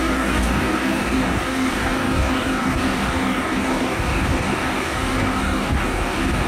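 Steady mechanical hum with a few constant low tones held throughout, with no clear rise or fall.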